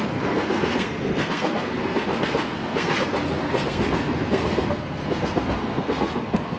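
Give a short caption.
Freight train of tank wagons rolling past at close range, its wheels clattering over the rail joints in a dense run of knocks.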